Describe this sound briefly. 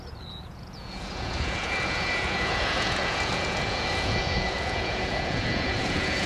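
Birds chirping.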